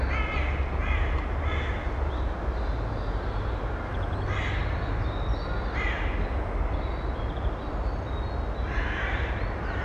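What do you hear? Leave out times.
Harsh, raspy bird calls in short runs, repeated again and again, over a steady low background rumble.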